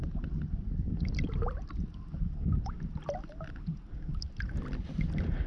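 Water sloshing and gurgling in small irregular splashes as a weak largemouth bass is moved back and forth in the water to push oxygen over its gills, over a steady low rumble.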